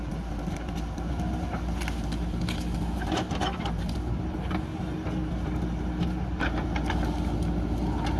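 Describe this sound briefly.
JCB 3DX backhoe loader's diesel engine running steadily under load, with scattered sharp cracks and knocks as the backhoe bucket works through cut branches and roots.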